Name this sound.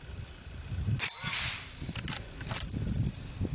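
rifle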